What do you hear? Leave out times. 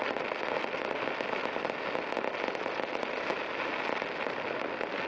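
Fireworks display: aerial shells bursting and crackling in a dense, unbroken barrage of bangs and crackles with no pause.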